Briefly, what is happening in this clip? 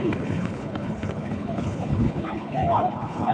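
Short, scattered shouts and calls from football players across an open pitch, distant and unclear, over a faint steady hum.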